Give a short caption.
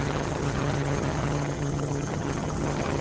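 Yuneec Typhoon Q500+ quadcopter's motors and propellers running in flight: a steady whirring hiss with a constant high whine over it.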